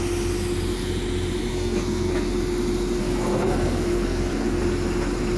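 Farm tractor engine running steadily, a constant low drone with a steady whine on top and a brief louder swell just under three and a half seconds in.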